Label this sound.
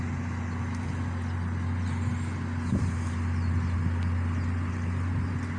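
air conditioner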